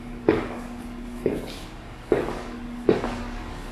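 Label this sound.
footsteps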